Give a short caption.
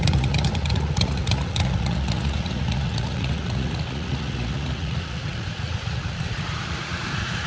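Ambulance engine running as it pulls out of the station bay.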